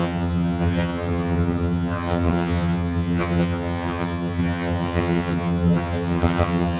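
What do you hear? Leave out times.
Wind buffeting the microphone over a steady rush of water around a boat, with a few faint scattered knocks.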